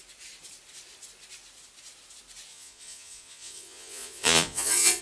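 Metal parts of a New tronic oil burner's head being handled on a workbench: faint small clicks, then one sharp metallic clunk with a short rattle after it near the end, as the loosened assembly comes apart.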